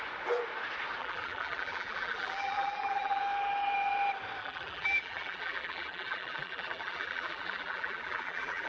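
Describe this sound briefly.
Steam locomotive whistle, from the 1923 Mallet E211.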